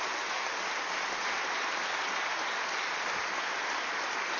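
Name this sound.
applause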